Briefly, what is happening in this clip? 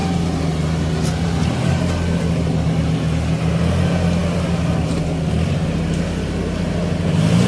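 Kubota L4018 tractor's diesel engine running steadily under load as it pulls a rotary tiller through wet paddy mud, with a higher whine over the engine note that wavers in pitch.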